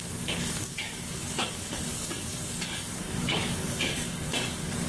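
Snow peas and onions sizzling in a hot wok, stir-fried with a metal spatula that scrapes and knocks against the pan every second or so.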